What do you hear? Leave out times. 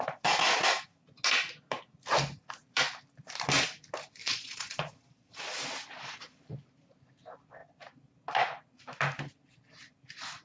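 Hands unwrapping and opening a sealed hockey card box: a run of short, irregular rustles, crinkles and light knocks as wrapping is torn off and the cardboard box and its inner case are handled.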